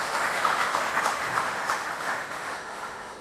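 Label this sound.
applause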